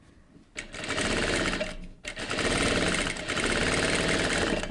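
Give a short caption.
Jack 9100BA industrial sewing machine running at speed, its needle stitching in rapid even strokes while the gathering foot gathers the fabric.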